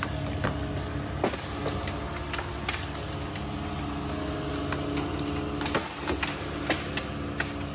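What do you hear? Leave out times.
John Deere hydraulic excavator's diesel engine running steadily, with scattered sharp cracks of wood snapping as it pushes a tree over.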